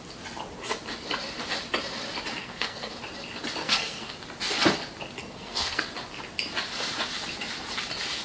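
Close-up chewing of a big mouthful of consommé-dipped birria taco: irregular wet smacks and clicks of the mouth.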